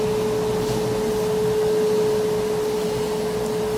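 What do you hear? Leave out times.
A steady, single-pitched hum holding one constant tone, with a few faint light clicks of pencil and set square on the drawing board.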